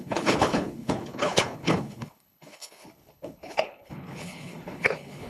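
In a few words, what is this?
objects handling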